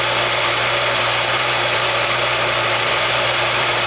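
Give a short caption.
A 3/4 HP electric water pump's motor runs steadily under load with a strong low hum.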